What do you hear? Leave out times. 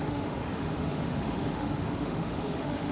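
Steady machinery din of a steel rolling mill, with its motors and roller tables running.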